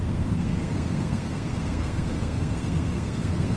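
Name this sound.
freight train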